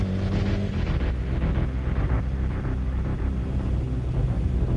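Sport motorcycle engine running steadily at low revs as the bike rolls slowly along.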